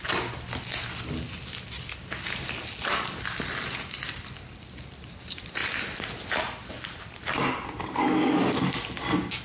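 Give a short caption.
Hands kneading, squeezing and stretching slime mixed with foam beads and clay: irregular sticky crackles and clicks.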